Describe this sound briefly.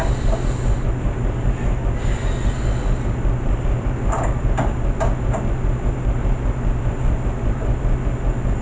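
A steady low hum.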